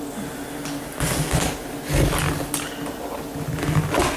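Packing tape on a cardboard box being slit and scraped open with a small hand tool: about five short scratchy strokes, the one near the end the loudest.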